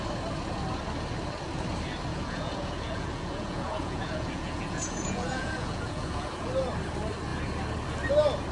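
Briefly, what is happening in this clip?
Street ambience: a steady low rumble of an idling vehicle or nearby traffic.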